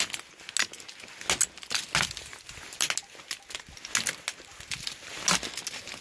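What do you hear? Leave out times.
A hiker scrambling over rocky ground: irregular crunches, clicks and scrapes of footsteps on rock and gravel, with small clinking sounds mixed in.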